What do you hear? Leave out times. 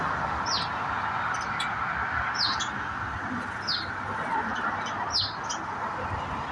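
Small songbirds chirping off and on.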